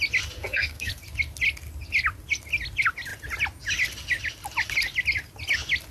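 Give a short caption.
A flock of Natal spurfowls feeding on grain on a tree stump.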